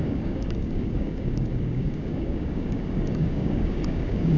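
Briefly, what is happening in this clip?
Wind rushing past a paraglider in flight and buffeting the microphone: a steady, loud, low rumble. Muffled voices come through faintly now and then.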